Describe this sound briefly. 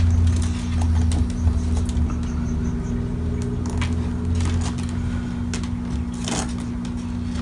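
Savannah monitor lizards' claws clicking and scraping on a hardwood floor as they walk, faint scattered taps over a steady low hum.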